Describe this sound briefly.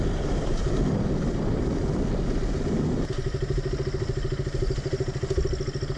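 Motorcycle engine running at low speed on a rough dirt track. The note is steady.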